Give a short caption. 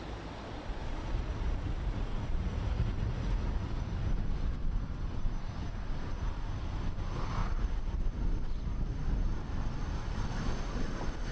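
Business-jet turbofan engines on the runway, a Cessna Citation III's among them: a steady high whine over wind rumble on the microphone.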